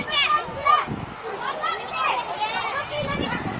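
Young children shouting and calling out on a football pitch, several high voices overlapping.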